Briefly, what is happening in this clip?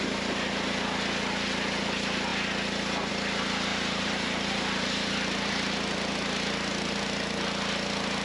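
Pressure washer running steadily, its motor humming under the hiss of the water jet as it rinses foaming degreaser off an engine bay.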